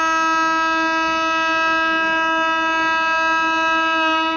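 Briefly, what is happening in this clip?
Rajdhani Express locomotive's horn sounding one long, steady, single-pitched blast.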